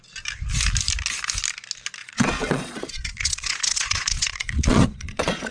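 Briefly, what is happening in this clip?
Aerosol spray-paint cans hissing in long bursts, between them paper masks crinkling and tearing and knocks of handling on the work surface.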